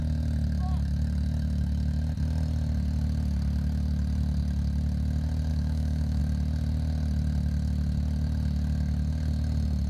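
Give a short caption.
Race UTV engine idling steadily, with no revving.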